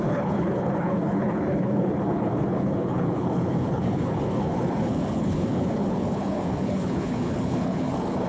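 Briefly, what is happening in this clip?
Jet engine noise from a military fighter jet flying overhead, loud and steady throughout.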